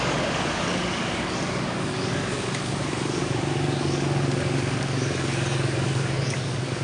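Outdoor ambience: a short high chirp repeated roughly once a second, over a low steady hum and hiss.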